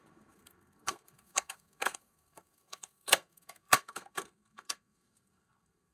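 A white plastic pipe mould handled by gloved hands on a hard work surface: a string of about a dozen sharp, irregular taps and clicks over roughly four seconds.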